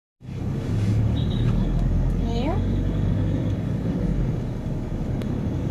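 Steady low rumble of street traffic, with vehicle engines running, plus a few brief higher sounds about one and a half to three seconds in.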